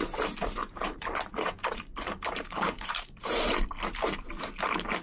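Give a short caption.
Close-miked chewing of spicy braised seafood: a steady run of wet smacking and clicking mouth sounds.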